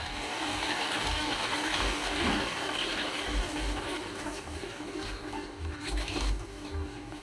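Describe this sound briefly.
A silicone spatula stirs and taps in a nonstick wok.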